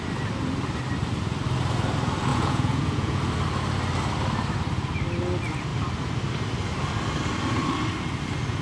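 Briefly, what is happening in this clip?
Steady outdoor background noise: a low rumble under an even hiss, with a few faint short high chirps.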